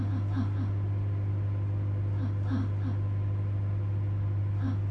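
Microwave oven running with a steady low hum, with short chirps in twos and threes every second or two.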